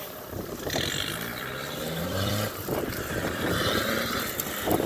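4x4 recovery vehicle's engine pulling under load on a tow rope, revving up with a rising note about a third of the way in, then easing off. There is a brief louder thump near the end.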